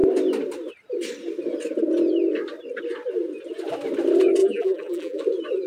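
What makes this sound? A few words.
pigeon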